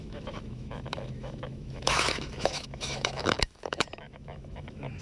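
Handling noise from a handheld camera carried while walking: scraping and rustling with sharp clicks, and a short harsh rustle about one and a half seconds in.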